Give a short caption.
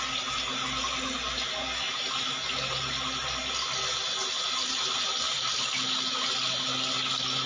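Several thin streams of water falling from a perforated pipe into a shallow glass tank, splashing steadily, with a low steady hum underneath.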